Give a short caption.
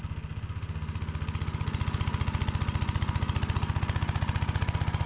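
Walk-behind tractor engine running steadily while pulling a reversible plough through the soil.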